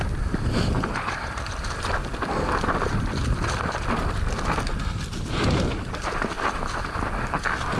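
Electric mountain bike ridden along a dirt trail: a continuous rumble of tyres over rough ground, with a dense irregular clatter of the bike rattling over bumps, and wind buffeting the microphone.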